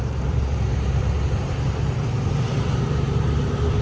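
Truck engine running steadily with road noise, heard from inside the cab while driving.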